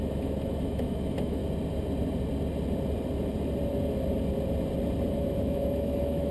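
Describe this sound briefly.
Light aircraft's engine and propeller droning steadily in flight, heard inside the cockpit.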